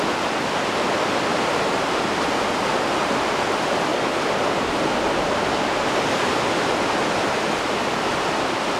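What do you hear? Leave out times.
Steady rushing of sea surf below a sea cliff, an even wash of noise with no breaks.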